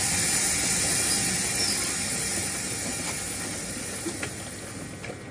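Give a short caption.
Wheels of a 0 gauge (7mm scale) model goods train of coal wagons and a brake van running along the track. The sound is steady.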